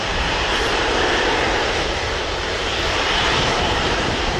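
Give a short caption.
Airliner jet engines running at the airport, a steady rumble. Early on there is a quick run of about seven short, sharp sounds.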